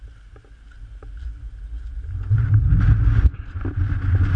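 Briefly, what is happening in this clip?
Strong typhoon wind buffeting the microphone.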